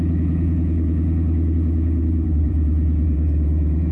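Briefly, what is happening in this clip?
Chevrolet C7 Corvette V8 with an AWE Touring axle-back exhaust idling loudly and steadily right after a cold start.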